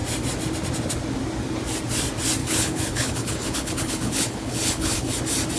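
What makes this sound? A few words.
pastel applicator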